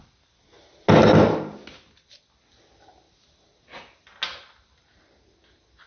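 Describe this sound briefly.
Hand tools and a compression-gauge fitting handled on the cast-iron head of a Model A Ford four-cylinder engine: a short metallic clank.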